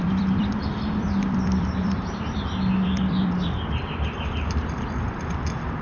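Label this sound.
birds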